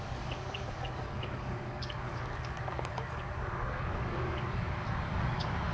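Outdoor paddock ambience: a steady low rumble, typical of wind on the microphone, with scattered short faint ticks and chirps. No clear horse or mule call stands out.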